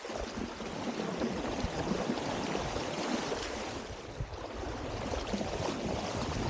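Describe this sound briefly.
Sailboat's bow wave: seawater rushing and splashing along the hull as the bow cuts through the swell, heard close to the waterline as a steady, uneven hiss of spray.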